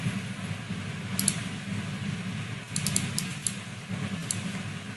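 A few computer keyboard and mouse clicks: a pair about one and a half seconds in, a quick run of about five a second or so later, and one more near the end, over a steady low hum.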